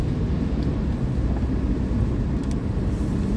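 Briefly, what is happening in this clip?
Steady low rumble of road and tyre noise inside a car's cabin while driving at highway speed on rain-wet pavement.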